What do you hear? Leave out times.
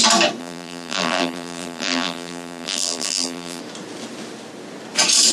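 A hand wrench gripping and turning threaded pipe fittings as the gauge ports are tightened into the valve trim. It makes a run of irregular sharp metal clicks and scrapes.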